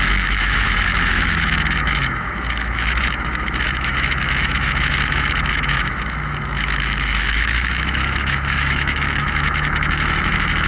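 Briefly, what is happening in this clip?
Motorcycle engines in a slow group ride, heard from on board one of the bikes: a continuous engine note under a steady hiss.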